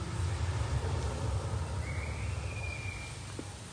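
Steady rush of an indoor water curtain pouring down from a ceiling ring, with a low rumble beneath it. A faint high tone rises for about a second near the middle.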